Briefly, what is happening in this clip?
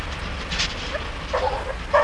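The last wagons of a freight train of open box wagons roll slowly away, the wheel rumble and rattle fading.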